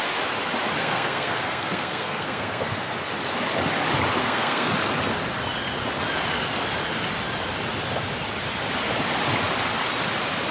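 Steady rush of sea waves and wind. It cuts out briefly near the end and then fades back in.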